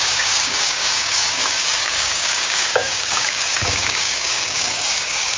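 Stir fry sizzling in a hot frying pan on a gas burner while it is stirred with a wooden spatula: a steady hiss with regular scraping strokes, a few a second.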